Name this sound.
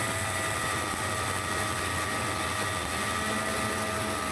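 electric chainsaw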